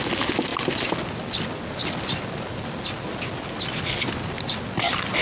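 Hand weeder digging and scraping in compacted soil to lift leeks, with scattered clicks and crumbling soil pattering down, and one louder knock about four and a half seconds in.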